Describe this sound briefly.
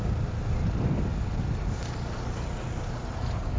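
Motorcycle engine running steadily under way.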